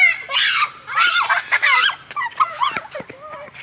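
Children's excited, high-pitched voices and shouts, loudest in a long call at the start and growing fainter toward the end.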